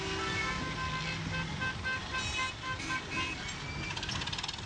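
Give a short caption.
Busy road traffic: vehicle engines running, with horns tooting several times at different pitches and people's voices mixed in.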